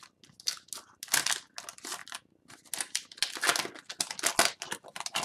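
Wrapper of an Upper Deck Series 1 hockey card pack crinkling and tearing as it is opened by hand, a run of irregular rustles that stops about half a second before the end.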